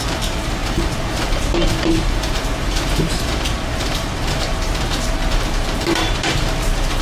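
Metal kitchen tongs clacking, two pairs of sharp metallic clicks about four seconds apart, over a steady hiss of rain.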